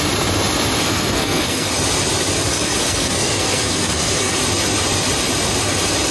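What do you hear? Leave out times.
Waterfall, white water pouring and crashing over rocks in a steady rush of noise.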